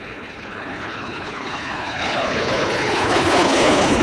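F-16 fighter jet taking off in afterburner: a jet roar that builds steadily in loudness, with a sweeping, phasing whoosh as the jet passes close by.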